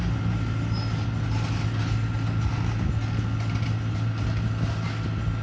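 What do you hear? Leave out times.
Small crawler excavator's diesel engine running steadily, a low drone with a metallic clatter over it.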